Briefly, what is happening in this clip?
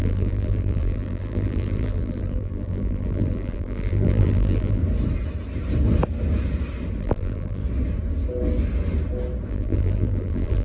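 Metra commuter train running at speed, heard from inside a passenger car: a steady low rumble of wheels on rails, with scattered clicks as the wheels cross rail joints.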